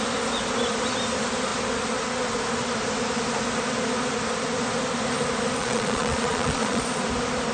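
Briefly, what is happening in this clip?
Steady buzzing hum of many Japanese honeybees flying around the entrance of a wooden box hive.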